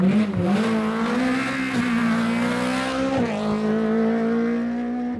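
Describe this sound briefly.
Renault Clio rally car's four-cylinder engine at full race revs, its pitch climbing and dropping again and again through gear changes and corners.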